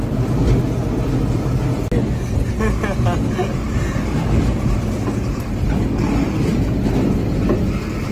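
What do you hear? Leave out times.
Engine and running noise inside the cab of a small motor vehicle driving along a narrow-gauge railway track: a steady low drone that continues evenly throughout, with a few faint clicks.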